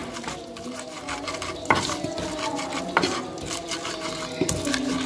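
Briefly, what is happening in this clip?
A stone pestle grinds and crushes chilies in a shallow clay mortar (Indonesian ulekan and cobek), making a steady gritty scraping. Four or so sharp knocks of stone on clay break it up.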